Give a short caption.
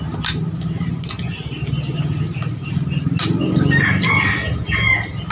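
Close-up eating sounds: sharp clicks and crunches as food held in the hands is bitten and torn apart.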